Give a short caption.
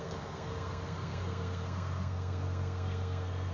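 Kubota DC-70 combine harvester's diesel engine running steadily as it drives along on its tracks, growing a little louder.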